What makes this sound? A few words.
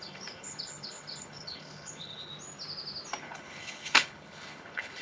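bird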